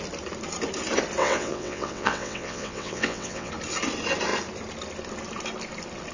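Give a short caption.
Mutton curry sizzling steadily in a clay pot, with a metal spatula scraping and knocking against the pot as it is stirred.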